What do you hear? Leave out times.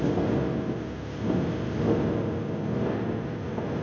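Outdoor ambience: wind rumbling and buffeting on a phone microphone over general street and crowd noise.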